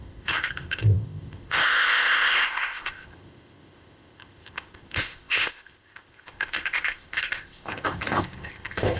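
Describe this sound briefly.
Diecast toy cars and their packaging being handled, giving runs of small sharp clicks and taps that come in clusters.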